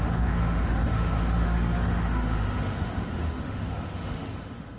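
Long-tail boat engine running steadily while underway, growing quieter over the last second or two.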